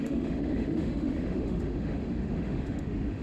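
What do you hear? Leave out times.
Herzog ballast hopper cars of a freight train rolling past.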